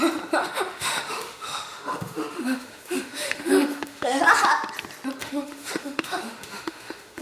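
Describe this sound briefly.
Children's voices talking and laughing, with no clear words. Many small clicks and taps are scattered through it.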